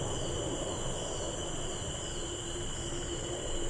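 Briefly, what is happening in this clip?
Tropical forest insect chorus: several steady high-pitched drones at different pitches, with a fast repeating chirp over them.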